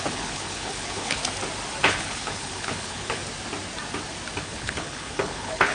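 Scattered, irregular knocks and clicks of tools and fittings being handled against a boat's wooden and metal structure, two of them louder, about one and a half seconds in and near the end, over a steady background hiss.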